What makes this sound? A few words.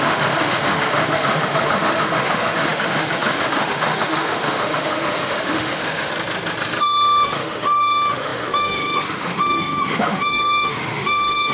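reversing alarm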